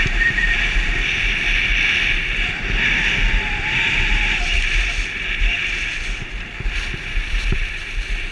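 Skis running over groomed snow, a steady hiss, with wind buffeting the head-mounted camera's microphone in gusty low rumbles.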